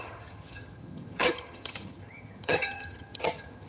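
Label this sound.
axe chopping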